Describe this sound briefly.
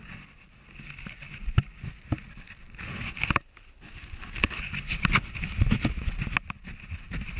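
Handling noise from a camera strapped to a dog's harness as the dog moves.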